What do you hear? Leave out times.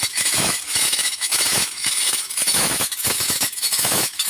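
Sugarcane stalk being scraped through a homemade post-mounted scraper.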